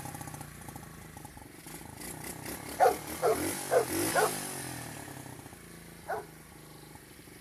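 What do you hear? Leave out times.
A just-started SSR 110 pit bike's single-cylinder four-stroke engine idling steadily. Over it a dog barks in short runs.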